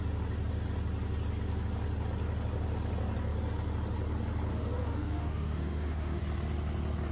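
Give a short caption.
A B-25 Mitchell's freshly overhauled Wright R-2600 fourteen-cylinder radial engine idling steadily, heard from inside the cockpit.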